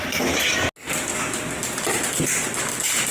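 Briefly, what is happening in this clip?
Metal spoons and forks clinking and scraping against plastic bowls while instant noodles are tossed with their seasoning, in irregular taps and scrapes.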